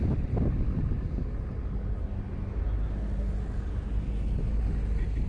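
Steady low rumble of passenger ferry engines on the water, mixed with wind buffeting the microphone; a faint engine hum rises out of it about one and a half seconds in and fades a couple of seconds later.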